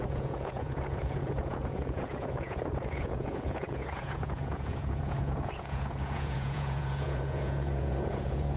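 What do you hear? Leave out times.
Outboard motor on a small open boat running steadily at speed, a constant low drone, with wind noise on the microphone.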